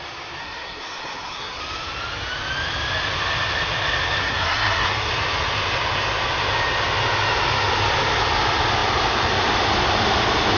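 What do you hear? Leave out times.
Boeing 737 jet engines spooling up to take-off thrust.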